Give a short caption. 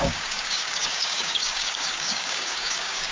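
Shrike nestlings begging.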